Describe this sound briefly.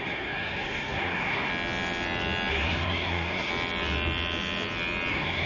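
Electric pet hair clippers with a 3 mm cut buzzing steadily as they trim a chihuahua's fur, the buzz wavering slightly in pitch, with a few soft low knocks.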